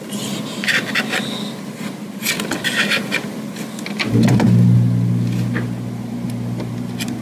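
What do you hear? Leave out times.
Pry tool worked around the seam of an Android tablet's back cover: the plastic snap clips click and pop loose one by one, with short scrapes of the tool along the edge.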